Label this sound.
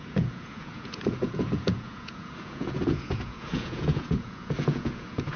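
footsteps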